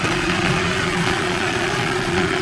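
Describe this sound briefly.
A 90 hp farm tractor's diesel engine running steadily under load as it pulls a disc plough, with a steady hum that wavers only slightly in pitch.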